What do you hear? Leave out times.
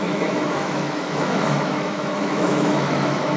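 Electric hand mixer running steadily in a bowl, its beaters now and then clicking against the bowl.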